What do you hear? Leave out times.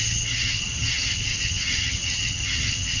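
Night insect chorus: crickets trilling steadily at two pitches, over a low steady hum.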